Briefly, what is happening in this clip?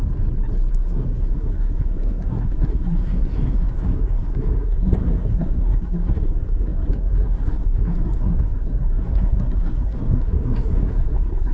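Vehicle driving along a rough dirt plantation road: steady low engine and road rumble.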